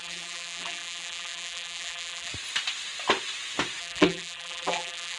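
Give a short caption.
Cabbage and chana dal curry frying in an aluminium kadai with a steady, even sizzle.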